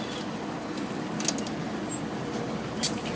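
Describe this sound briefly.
Ferromex diesel freight locomotives running past.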